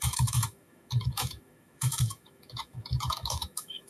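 Computer keyboard being typed on: runs of quick keystroke clicks separated by short pauses, as a word is typed in.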